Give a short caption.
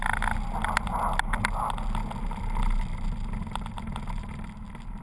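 Polaris RZR 800 side-by-side's engine running on a snowy downhill track.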